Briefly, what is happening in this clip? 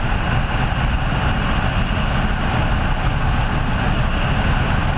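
Helicopter in flight: a steady high turbine whine over a constant heavy rumble of rotor and engine noise.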